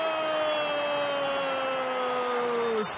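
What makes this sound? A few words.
sports commentator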